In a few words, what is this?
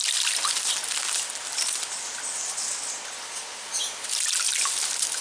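bird bathing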